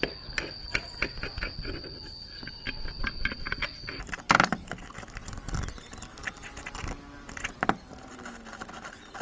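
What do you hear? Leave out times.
Rusty metal parts of a vintage hand-cranked coffee grinder clicking and knocking as it is handled and taken apart, over a steady high-pitched tone.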